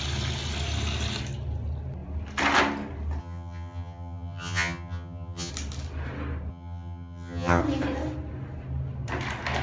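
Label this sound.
running water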